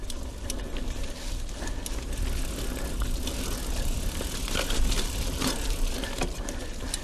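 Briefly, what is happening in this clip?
Mountain bike riding over a rough trail: continuous rattling and clatter from the bike, with several sharper knocks from bumps.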